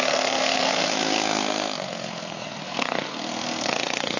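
Small single-cylinder engines of racing lawn mowers running hard on a dirt track, a steady buzzing engine note. The sound drops away about two seconds in and picks up again near the end.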